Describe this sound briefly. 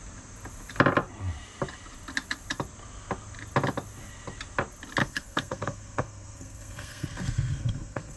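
Hands working wiring and plastic connectors inside a plywood cabinet: scattered clicks, taps and knocks of wires and terminals.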